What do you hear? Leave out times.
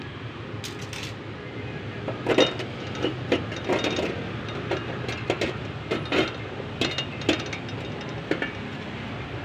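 Clinks and small knocks of metal parts on a metal ceiling-lamp base as it is handled, with its spring clips and centre rod being fitted, over a steady low background hum.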